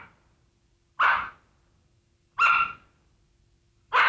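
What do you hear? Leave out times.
Pug barking.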